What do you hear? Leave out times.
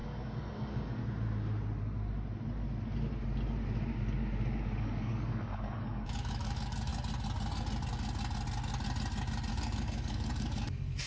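Classic car engines running as the cars drive slowly past, a steady deep rumble.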